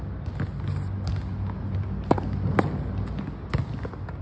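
Tennis ball impacts during wall practice: two sharp pops about half a second apart, a smaller one a second later, over a steady low rumble.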